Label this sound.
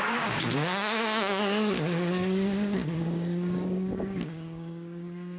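rally car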